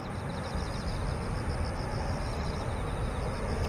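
Distant jet-engine rumble of an Airbus A321-200 airliner rolling out on the runway after touchdown, a steady low rumble that grows slightly louder about a second in. High, rapid chirping runs over it.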